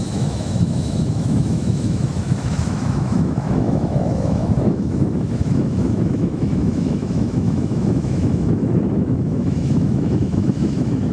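Boeing 737-200's Pratt & Whitney JT8D jet engines running with a steady rumble as the airliner rolls and taxis close by on the snowy runway, a faint high whine fading early on. Wind buffets the microphone.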